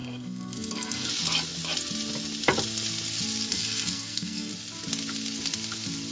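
Chopped onion tipped from a wooden cutting board into hot oil in a frying pan, sizzling that swells about half a second in and keeps going. A single sharp knock comes about two and a half seconds in.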